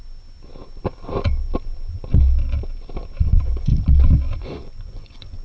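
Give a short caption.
Hooked northern pike thrashing at the surface under an ice hole, heard through an underwater camera.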